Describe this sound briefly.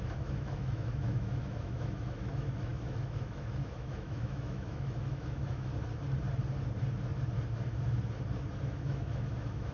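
Steady low hum, unbroken and without speech.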